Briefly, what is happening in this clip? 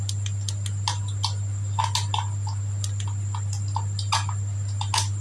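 Steady low mains hum from a home-built transistor power amplifier through its test speaker.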